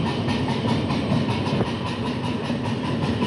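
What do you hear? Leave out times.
Ridable live-steam miniature train running, heard from its riding cars: wheels rumbling and clicking along the small-gauge track.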